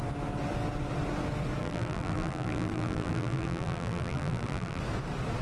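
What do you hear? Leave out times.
Modified Infiniti Q50, with catless downpipes and a custom exhaust, accelerating flat out from a standstill, heard from inside the cabin.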